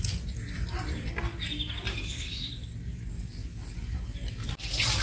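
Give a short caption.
A wood fire crackling faintly with a bird trilling.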